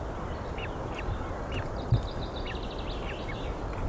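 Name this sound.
birds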